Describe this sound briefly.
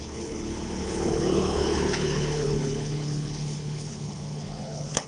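A vehicle engine passing on the road.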